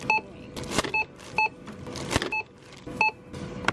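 Supermarket checkout barcode scanner beeping about six times in short single beeps as groceries are scanned, with knocks of items set down on the steel counter. A steady motor hum from the checkout conveyor belt runs underneath.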